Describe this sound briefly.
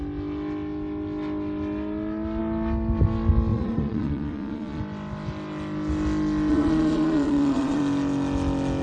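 Saito FG-90R3 three-cylinder four-stroke radial petrol engine of a radio-controlled F4U Corsair model in flight.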